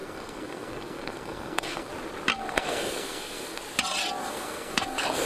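Chicken, vegetables and dried herbs frying in oil in a large iron wok, a steady sizzle. A metal ladle knocks and scrapes against the pan as the mix is stirred, with sharp knocks about one and a half, two and a half, three and a half and four and a half seconds in.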